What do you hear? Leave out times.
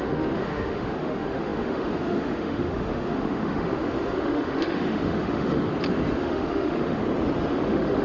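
Ocean surf breaking and washing over rocks, a loud steady rush, with wind gusting on the microphone.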